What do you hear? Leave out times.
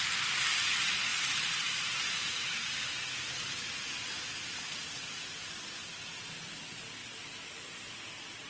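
N-gauge model trains running on their track: a steady rushing hiss of wheels on rail.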